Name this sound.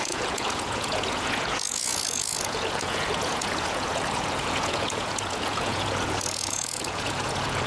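fishing reel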